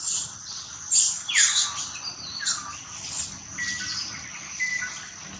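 Forest sounds: a string of short, high animal calls, several sweeping down in pitch and a few shrill squeaks, over a steady high-pitched insect drone.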